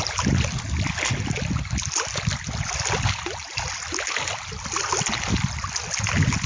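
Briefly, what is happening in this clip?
Shallow reservoir water lapping and trickling, over a steady low rumble.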